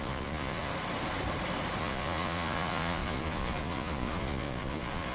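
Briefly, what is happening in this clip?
Tractor engine running while a 36-ton beet cart's conveyor runs, with sugar beets tumbling off its top end into a truck trailer. The result is a steady, dense mechanical rumble.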